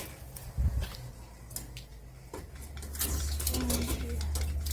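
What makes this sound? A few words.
spoon stirring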